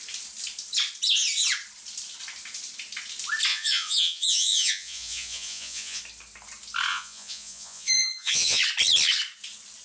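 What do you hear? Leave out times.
Black-headed caiques calling excitedly.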